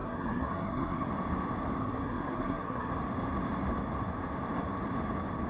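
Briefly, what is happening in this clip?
Aprilia SR 150 scooter's single-cylinder engine droning steadily at cruising speed, mixed with wind and road noise.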